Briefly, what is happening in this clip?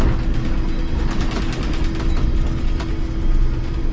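Inside the cab of a Hess lighTram 19 DC trolleybus on the move: a steady mid-pitched hum over low rumble from the road, with scattered knocks and rattles.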